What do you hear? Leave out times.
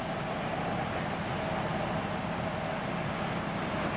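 Demolition-site heavy machinery running steadily: excavators and a dust-suppression cannon.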